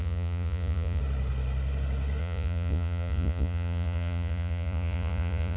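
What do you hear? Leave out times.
Diesel engine of heavy earthmoving machinery running steadily, its pitch rising and dipping slightly now and then.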